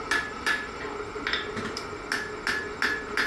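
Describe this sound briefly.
Hand hammer striking a red-hot iron bar on an anvil, drawing the metal out.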